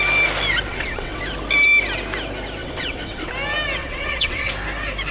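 Indian peafowl giving short honking calls, one about half a second in and another about one and a half seconds in, then a quick run of fainter calls around three and a half seconds in.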